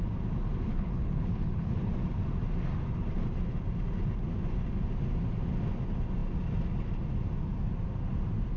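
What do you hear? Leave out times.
A car driving: a steady low rumble of road and engine noise.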